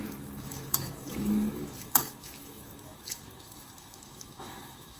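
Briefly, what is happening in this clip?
A metal fork stirring and lifting instant noodles in broth in a ceramic bowl: soft wet sloshing with a few light clicks of the fork against the bowl.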